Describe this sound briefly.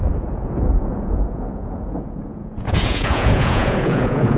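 Thunder rumbling low.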